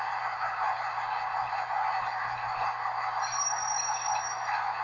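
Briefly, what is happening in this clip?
Class 201 Hastings diesel-electric multiple unit in motion, heard from inside its rear cab as a steady running noise.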